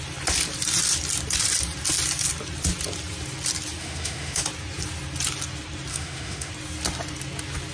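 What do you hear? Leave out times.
Gloved hands handling soft cooked cabbage leaves and rolling them around filling: scattered crinkles of the disposable plastic gloves and small sharp clicks and taps.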